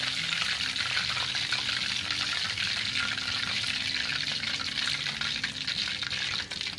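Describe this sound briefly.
Batter-coated chicken lollipops deep-frying in hot oil in a kadhai: a steady, crackling sizzle of vigorously bubbling oil.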